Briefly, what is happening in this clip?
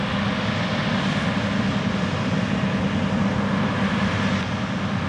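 John Deere X9 combine harvester working in wheat: a steady drone of its engine and threshing machinery, a low hum under a broad rush.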